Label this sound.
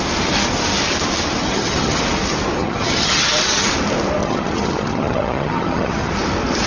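griddle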